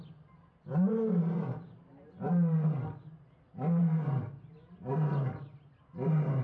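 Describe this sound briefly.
Male lion roaring in a full bout of about twenty calls.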